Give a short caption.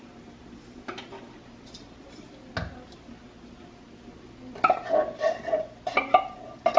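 Wooden spoon scraping and knocking inside an upturned tin can of condensed cream of chicken soup to work the soup out into a bowl.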